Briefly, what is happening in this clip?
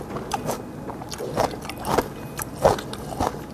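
Close-up eating sounds: chewing and smacking on rice soaked in broth.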